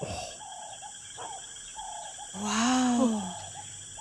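Night ambience of short chirping animal calls, then about two and a half seconds in a drawn-out, wordless voice sound of wonder, an "ooh" that rises and falls for just under a second.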